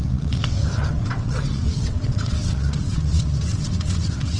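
Paintbrush scratching and dabbing primer onto the metal column of a radial drill: soft, irregular scratchy strokes with a few light taps, over a steady low hum.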